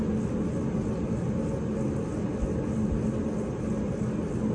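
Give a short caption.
Steady low hum and rumble of background machinery, with one faint steady tone running through it.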